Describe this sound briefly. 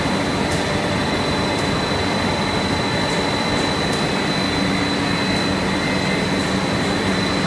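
PET sheet extrusion line running.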